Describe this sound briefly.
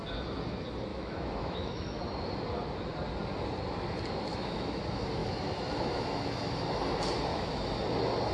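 A JR East 185 series electric train pulling into a station platform, its running noise growing louder as it comes alongside, with a thin high squeal as it slows.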